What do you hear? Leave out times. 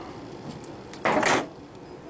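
Lathe chuck being loosened with its chuck key and a cast aluminium handwheel taken out of the jaws.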